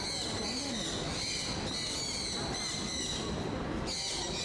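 Busy exhibition-hall background: a steady high-pitched whine over indistinct crowd voices.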